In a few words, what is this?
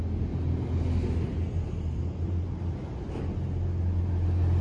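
train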